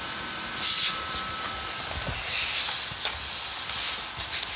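Handling noise from a handheld camera being moved: a short loud hiss about a second in, then softer rubbing swells and small ticks, over a faint steady background with a thin high tone.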